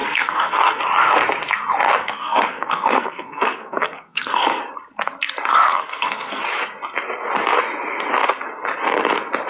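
Shaved ice crunching loudly as it is chewed in big mouthfuls: rapid, dense crunches with a short lull about four seconds in.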